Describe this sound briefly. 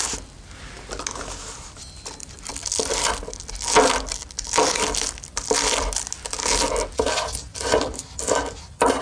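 Chef's knife slicing through green onions on a wooden board. A few scattered knocks and rustles come first.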